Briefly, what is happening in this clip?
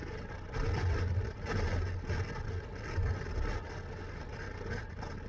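Motorcycle engine running steadily at road speed, with wind buffeting the helmet-mounted microphone in irregular low gusts.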